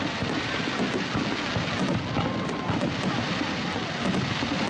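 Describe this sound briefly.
Aerial fireworks shells bursting without a break: a dense, steady barrage of bangs with many sharp crackling pops throughout.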